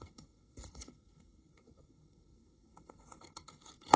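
Scissors trimming the overhanging part of a sticker off a postcard edge: light snips and scratches, with a sharp click near the end.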